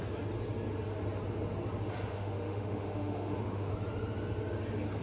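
A steady low mechanical hum, with a faint rising whine about three and a half seconds in.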